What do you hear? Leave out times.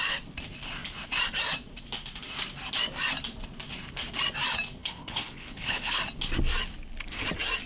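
Cleaver slicing beef tripe on a wooden chopping block: irregular taps of the blade on the wood, with a soft scraping and rubbing as the blade draws through the tripe.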